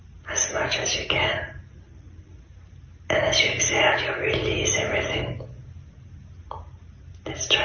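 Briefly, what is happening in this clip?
A woman whispering slowly in short phrases, with pauses between them.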